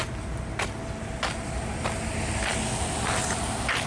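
Footsteps on pavement at a steady walking pace, about one and a half steps a second, over a steady low rumble.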